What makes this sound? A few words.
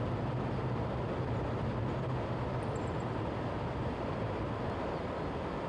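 freight train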